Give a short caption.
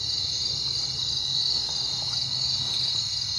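Steady, high-pitched chorus of crickets chirping.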